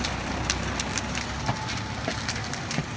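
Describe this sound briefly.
A building fire burning.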